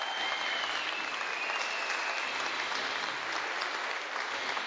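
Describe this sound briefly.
Audience applauding and cheering.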